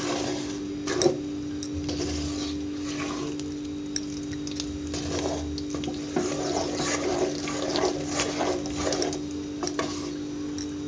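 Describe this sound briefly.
Wooden spoon stirring a thick, oily mash of cooked sorrel greens in a clay pot.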